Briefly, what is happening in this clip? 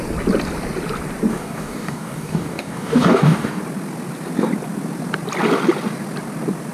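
Kayak paddle strokes in river water.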